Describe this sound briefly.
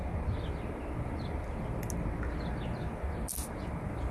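Low steady rumble of an idling coach engine.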